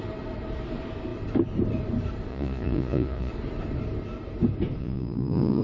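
Intamin roller coaster trains rolling along steel track: a steady rumble from the wheels with two sharp clunks, one about one and a half seconds in and one near the end.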